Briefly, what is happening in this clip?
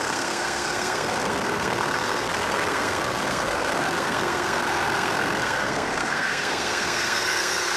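Racing kart's engine running hard, heard up close from a camera mounted on the kart.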